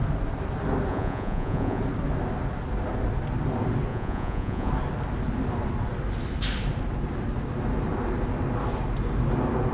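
Outdoor city ambience: a steady rumble of traffic with faint voices of passers-by, and a short rising hiss about six seconds in.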